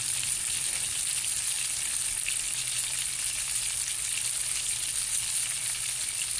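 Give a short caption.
A whole fish (cá kẽm) sizzling as it fries in shallow oil in a nonstick pan.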